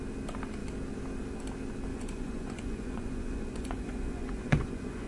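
Light, scattered clicks of a computer mouse and keyboard, with one sharper click about four and a half seconds in, over a steady low hum.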